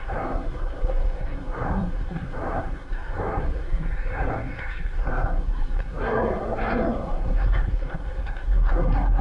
Biliakiemis, Lithuania, the barbed wire
contact microphone on a loop of barbed wire found in a meadow